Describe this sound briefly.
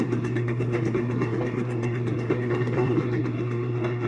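Model train running past, the passenger cars rolling steadily along the track: a constant low hum under a rumbling wheel noise, with faint scattered clicks.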